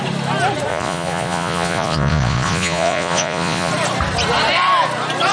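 Volleyball being struck by hands during a rally, a few sharp smacks, over continual overlapping shouts and chatter from players and spectators that grow louder near the end.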